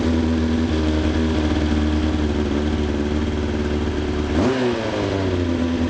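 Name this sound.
motorcycle engine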